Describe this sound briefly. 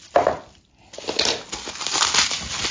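Bubble wrap and plastic wrapping crinkling and crackling as an item is unwrapped by hand.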